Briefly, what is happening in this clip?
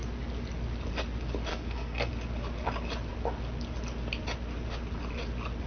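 Chewing and crunching of crispy fried chicken close to the microphone: faint, irregular crisp crackles over a steady low hum.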